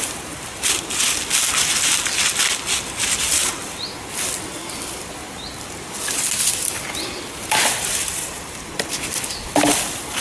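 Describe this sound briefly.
Dead branches being handled and laid on a wood pile: rustling and scraping of sticks and dry grass.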